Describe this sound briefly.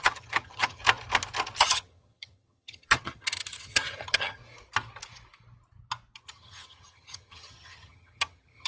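Fingers prying at and handling the small aluminium heatsink over an M.2 SSD inside an opened all-in-one PC: irregular clicks, taps and scraping of metal on plastic. The heatsink is stuck down by a thermal pad, which makes it tricky to lift.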